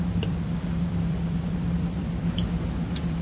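Steady low hum in a cruise ship cabin, with a few faint small clicks.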